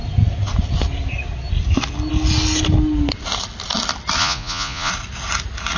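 Kitchen knife cutting vegetables: irregular knocks and scrapes of the blade. A brief steady hum about two seconds in lasts just over a second.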